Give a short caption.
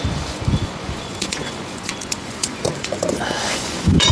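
Cooking utensils and cookware being handled: a few sharp separate taps.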